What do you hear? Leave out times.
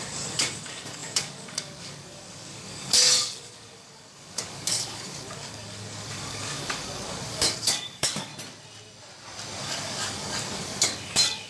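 Metal ladle stirring lamb karahi in a steel wok, with irregular clanks and scrapes against the pan over the sizzle and bubbling of the cooking meat.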